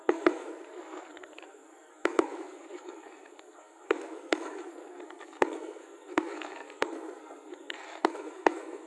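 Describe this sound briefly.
Aerial fireworks going off.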